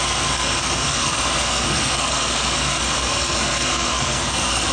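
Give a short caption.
Sawmill machinery running steadily: an even mechanical drone with a few faint steady tones, holding the same level and pitch throughout.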